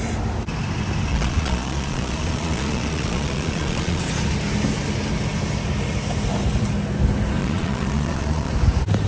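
Steady low machine hum, like a running engine, with a faint click about half a second in and another near the end.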